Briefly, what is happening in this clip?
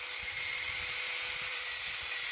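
Small electric angle grinder with a cutting disc running at full speed, a steady high whine with grinding as it cuts flats on the sides of a plastic nut.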